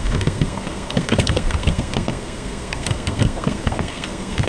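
Computer keyboard typing: a short word typed as quick, irregular runs of key clicks.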